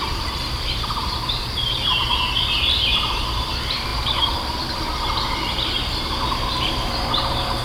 Bird sounds, Crowing sounds, Morning road in the mountains